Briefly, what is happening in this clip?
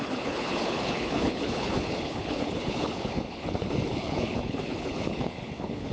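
DD51 diesel-hydraulic locomotive hauling a work train of long-rail flatcars through a station without stopping.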